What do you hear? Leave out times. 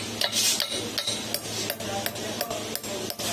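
Hand hammer striking a chisel held against sheet metal on a steel anvil rail.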